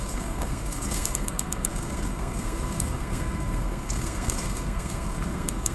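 Scattered clicks of a computer mouse and keyboard, several in a quick run about one and a half seconds in, over a faint steady whine.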